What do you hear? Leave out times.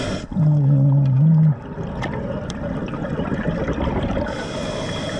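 Scuba diver breathing through an Atomic regulator underwater.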